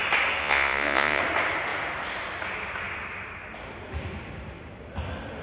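Basketball game in a gym: a burst of crowd noise and knocks that dies away over a few seconds, then two low thuds of a basketball bouncing, and near the end a steady high-pitched buzzer starts.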